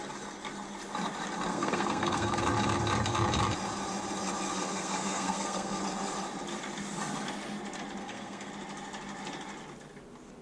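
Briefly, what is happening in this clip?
Milling machine running, its 20 mm twist drill cutting through thin-walled steel box section.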